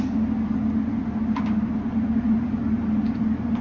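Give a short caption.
Range target carrier's electric motor running with a steady hum as it sends the paper target out to 10 metres.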